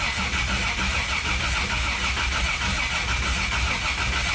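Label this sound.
car engine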